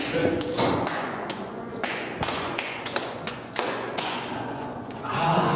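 Hands slapping and clapping together in a quick, irregular series of sharp smacks: an elaborate handshake routine between two people.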